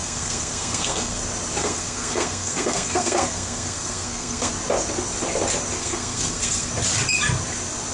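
Chicken adobo simmering under a glass lid: faint, irregular pops and crackles of the bubbling sauce, a few at a time, over a steady faint hiss.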